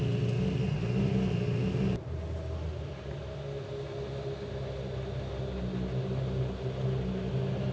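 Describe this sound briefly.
M-Sport Ford Puma Rally1 rally car's turbocharged 1.6-litre EcoBoost engine running at low revs with a steady low rumble.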